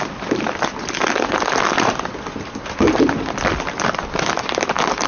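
Plastic hot-dog package crinkling and rustling in irregular bursts as hot dogs are pulled out of it to be thrown.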